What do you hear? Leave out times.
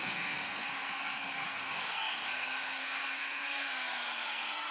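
Makita UC4051A 16-inch corded electric chainsaw with a 14.5-amp motor, cutting under load through a pine log about 14 to 15 inches thick. Its motor pitch wavers and sags as the chain bites.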